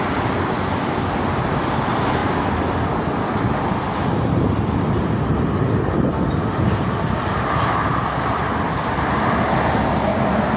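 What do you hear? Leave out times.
Steady traffic noise from a busy multi-lane highway, with cars, trucks and buses passing at speed.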